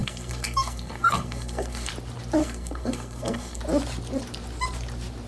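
Young puppies giving short, squeaky whimpers and grunts, a dozen or so in quick succession, with a few higher squeaks near the start and some soft clicks.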